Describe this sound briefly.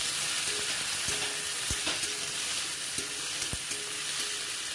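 Onions, garlic and fresh tomato wedges sizzling in hot mustard oil in a steel kadhai.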